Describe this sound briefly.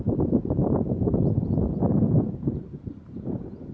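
Wind buffeting the microphone.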